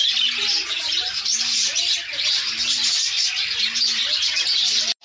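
Dense, continuous chirping and chatter from many small cage birds, budgerigars among them, with a low dove-like coo repeating about once a second. The sound drops out for an instant near the end.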